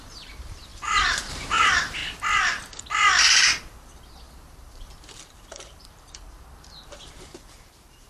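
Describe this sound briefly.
Carrion crow cawing.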